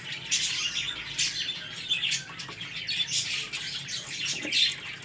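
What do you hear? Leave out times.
A flock of caged budgerigars and other small parrots chirping and chattering together, a dense, continuous stream of quick high chirps.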